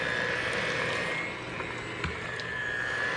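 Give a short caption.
Immersion blender motor running with a steady whine as it purees chunks of cooked butternut squash in a pot of soup.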